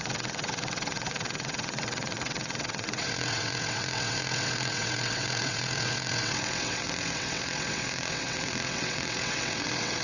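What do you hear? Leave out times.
Injector flow bench running a dynamic test on eight decapped fuel injectors.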